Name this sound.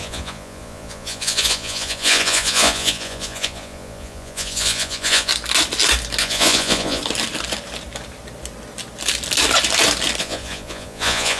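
card pack wrapper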